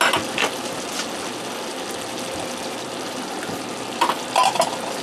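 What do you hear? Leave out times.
A wooden spoon scraping tomato sauce out of a tin can into a pan.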